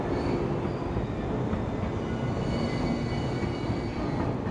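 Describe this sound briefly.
JR 185 series electric multiple unit pulling out of the platform and picking up speed: a loud, steady rumble of wheels and running gear, with whining tones that slide in pitch as it gathers pace.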